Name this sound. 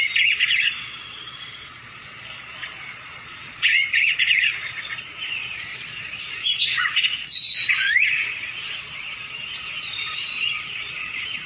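bird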